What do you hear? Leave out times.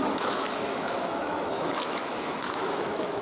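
Hockey play in a rink: skates scraping and sticks and puck clacking, many sharp irregular knocks over a steady hiss, with echo from a large hall.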